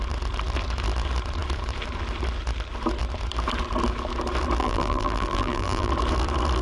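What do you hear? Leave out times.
A bicycle ridden over a gravel trail: tyres crunching and the bike rattling under a heavy rumble of wind on the camera microphone, with scattered clicks.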